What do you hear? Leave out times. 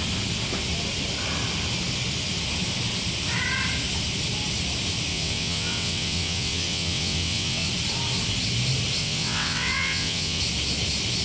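Steady high-pitched hiss.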